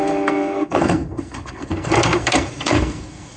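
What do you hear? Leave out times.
Hard plastic clacks and knocks of a Canon Pixma G3411 inkjet printer being handled, its scanner unit lifted open to reach the cartridge carriage. The knocks come in several short clusters with quiet gaps between.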